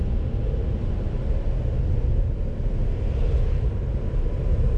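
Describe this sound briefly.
Steady low rumble of a car on the move: tyre, road and engine noise, with no clear changes.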